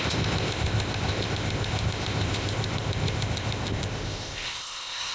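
V8 engine idling with a coil-on-plug spark tester snapping in step, about seven sharp ticks a second, as the ignition coil fires across the tester's gap; about four seconds in both stop as the engine is shut off. The coil's spark is a little uneven but judged acceptable.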